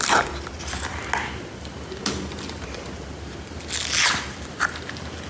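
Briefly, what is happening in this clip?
Slime being peeled, pulled and squished out of plastic tubs and dropped into a tub of mixed slime, with the thin plastic containers crinkling as they are handled. It comes as about a dozen short, irregular bursts of rustling and tearing.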